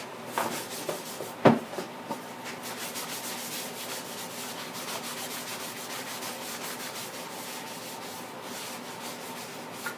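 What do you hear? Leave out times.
Hand-sanding a wooden guitar body with sandpaper: a continuous scratchy rubbing of paper strokes on the wood. A few sharp knocks cut in, the loudest sounds, scattered through the first two-thirds.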